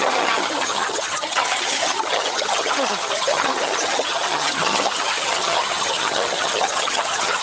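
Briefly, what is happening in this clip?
A school of cá he barbs splashing at the water's surface as they feed on pellets thrown to them: a steady mass of small splashes.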